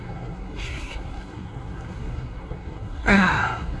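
Wind buffeting the microphone and water slapping around a small boat on open salt water, a steady low rumble. A short, faint huff about a second in and one short, loud burst about three seconds in.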